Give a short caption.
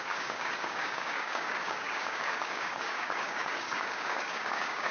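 Audience applauding.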